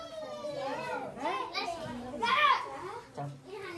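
A group of children chattering and calling out over one another, with one louder high-pitched call about two and a half seconds in.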